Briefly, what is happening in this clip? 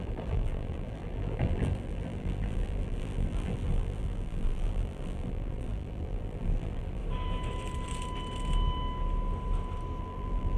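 Passenger train car running along the track, heard from inside the carriage: a steady low rumble of wheels on rail.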